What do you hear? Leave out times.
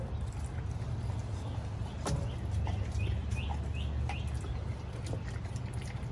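Pit bull chewing a raw whole chicken: scattered crunches and clicks.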